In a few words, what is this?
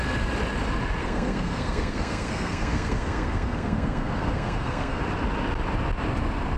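road traffic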